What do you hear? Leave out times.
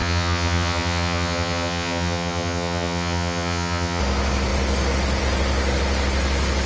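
Band sawmill running and its blade cutting lengthwise through a large log slab, a steady hissing rasp over the low drone of the saw's drive.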